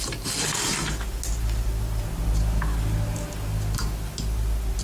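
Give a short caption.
Light clicks, taps and scraping of tools and metal parts being handled on a workbench.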